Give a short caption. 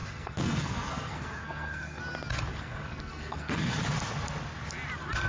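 Aerial firework shells bursting overhead: about six reports, deep booms that roll away in a long echo, with sharper single cracks between them.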